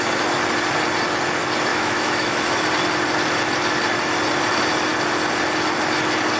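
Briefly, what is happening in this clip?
Pump running steadily, circulating water through a downhole completion-sleeve test fixture to carry a wiper dart through the sleeves: a constant rushing noise with a steady hum underneath.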